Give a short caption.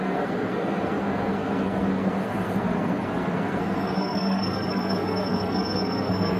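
A roll-to-roll heat transfer printing machine running with a steady hum and mechanical rumble as its heated drum and rollers turn.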